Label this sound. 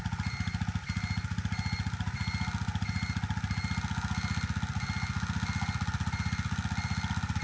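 motorcycle engine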